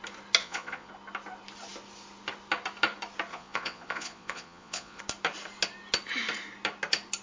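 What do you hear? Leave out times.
Long metal spoon stirring a coffee and ice-cream drink in a tall glass, clinking irregularly against the glass.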